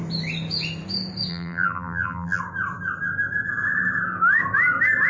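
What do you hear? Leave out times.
White-rumped shamas in breeding condition singing and calling.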